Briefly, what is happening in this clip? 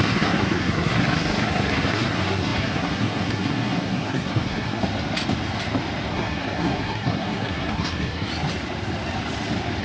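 CC 201 diesel-electric locomotive approaching and passing close by.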